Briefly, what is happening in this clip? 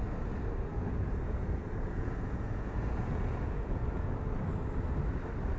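Cruiser motorcycle engine running at speed under wind rush, as heard from a helmet-mounted camera.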